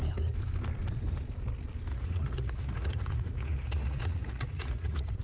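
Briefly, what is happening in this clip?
Wind buffeting the camera microphone as a mountain bike rolls fast down a dirt trail.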